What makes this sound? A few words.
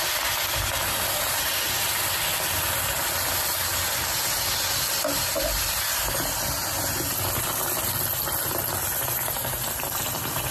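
frying oil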